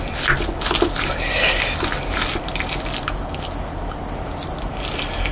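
Wooden spoon stirring and scooping sticky rice mixed with seaweed and egg in a ceramic bowl: soft wet squelches with a few light clicks, mostly in the first couple of seconds.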